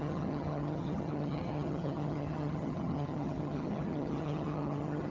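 Steady shopping-mall atrium ambience: a constant low hum and wash of noise with one steady droning tone running underneath.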